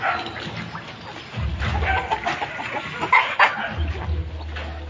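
Chickens clucking around the coops, with two louder calls in quick succession a little over three seconds in.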